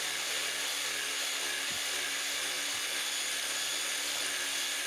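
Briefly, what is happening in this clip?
Electric drill boring a twist bit into a hard drive, the motor whining in three runs separated by pauses.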